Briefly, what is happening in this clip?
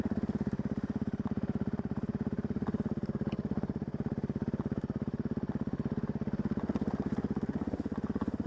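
Husqvarna dirt bike engine running steadily at a low, fairly even speed on a grassy, muddy trail.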